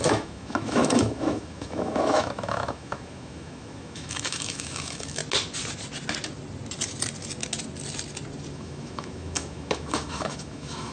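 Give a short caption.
Paper and cardboard craft pieces handled on a tabletop.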